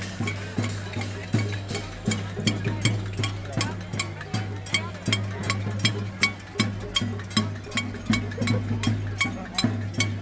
Kottbusser Straße/Hermannplatz - Mietendeckel Protest
After the federal constitutional court ruled the "Mietendeckel" (rentcap) in Berlin null, around 10.000 Berliners gathered on the same day to protest the ruling.
Recorded in the middle of the protest on a sound device recorder with Neumann KM 184 mics.
15 April 2021, 18:25